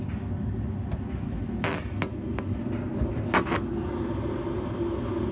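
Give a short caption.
Evcon/Coleman 80% low-NOx gas furnace running with a steady low rumble.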